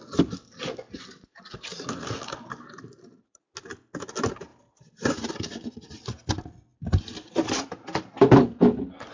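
Cardboard shipping case being slid up and off a stack of shrink-wrapped hobby boxes: irregular scraping and rustling of cardboard, with sharp knocks and taps as the boxes shift.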